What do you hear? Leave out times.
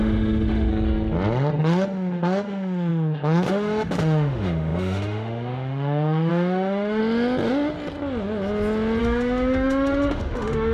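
Audi Quattro S1 Group B rally car's turbocharged five-cylinder engine idling steadily.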